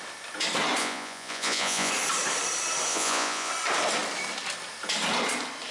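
Tucs vertical form-fill-seal bagging machine running, clattering in loud mechanical bursts about a second apart as it forms, seals and drops bags.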